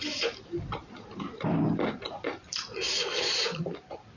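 Mouth sounds of a person eating spicy instant noodles and chicken: irregular chewing, with a louder burst just before two seconds in and a longer hissing mouth sound about three seconds in.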